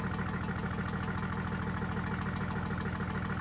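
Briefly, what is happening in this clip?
The marine engine of a 1943 LCVP Higgins boat idling steadily.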